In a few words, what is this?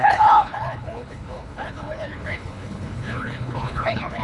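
shouting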